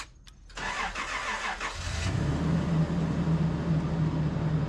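A pickup truck's engine being started: about a second of starter cranking, then it catches about two seconds in and idles steadily.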